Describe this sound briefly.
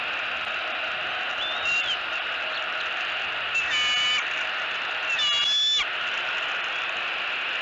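Bird calls.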